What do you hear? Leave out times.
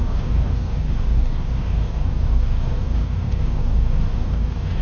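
1995 Hino Rainbow bus's diesel engine idling steadily at a standstill, a low even rumble heard from inside the cabin.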